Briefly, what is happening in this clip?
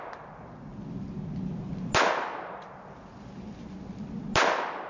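SIG Sauer Mosquito .22 LR semi-automatic pistol firing CCI Mini-Mag rounds in slow aimed fire.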